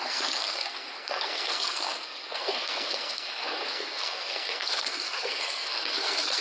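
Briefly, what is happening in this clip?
Shallow rocky stream running steadily over stones.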